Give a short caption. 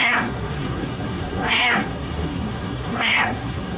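A domestic cat meowing.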